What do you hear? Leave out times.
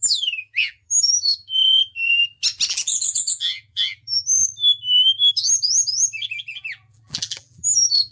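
Male hill blue flycatcher singing continuously in fast, varied phrases of high whistles, sweeping notes and quick trills, separated by short gaps, with a few sharp clicks in between.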